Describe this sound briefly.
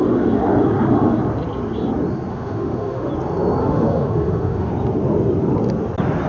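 Loud jet noise from an F-4EJ Phantom II's twin J79 turbojets as the jet flies past.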